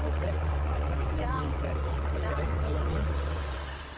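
A steady low engine rumble, fading out near the end, with a girl's quiet voice speaking over it.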